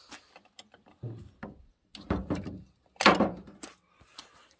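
Small clicks and a few louder knocks as a screwdriver and metal bumper spikes are handled against a chainsaw's body while the spikes are being fitted. The loudest knocks come about two and three seconds in.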